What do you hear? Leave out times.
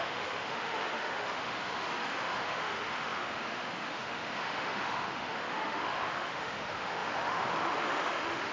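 Steady city street traffic noise.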